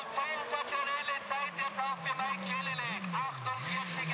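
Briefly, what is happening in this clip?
Several hill-climb race cars, one after another, their engines revving hard and dropping back between gear changes.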